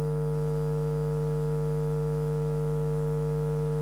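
Steady electrical hum with a buzzy stack of overtones, unchanging throughout, typical of mains hum in a sound system or recording chain.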